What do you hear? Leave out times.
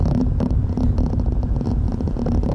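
Steady cabin noise of a car driving along: tyre and engine noise with a constant low hum.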